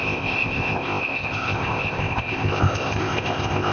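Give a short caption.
A moving bus running along the road: engine hum and road noise, with a steady high-pitched whistle over it throughout.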